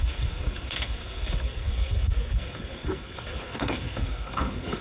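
Crickets chirping steadily in the background, with a few short sharp clicks and some low rumbling in the first couple of seconds.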